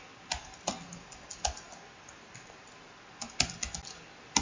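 Typing on a computer keyboard: irregular keystrokes, a few at first, a pause, then a quick run of keys near the end.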